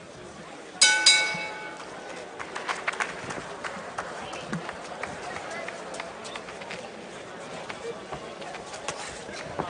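Boxing ring bell rung about half a second in, starting the round: a loud, bright ring that dies away within a second. After it comes arena crowd noise and voices, with scattered sharp taps as the boxers move and exchange punches.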